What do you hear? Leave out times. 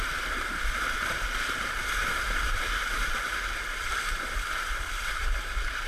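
Icelandic horse wading a shallow river, its legs splashing steadily through the water, with wind on the microphone. After about two-thirds.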